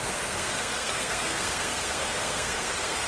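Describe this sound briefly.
A steady, even hiss of noise at a constant level, with no events in it.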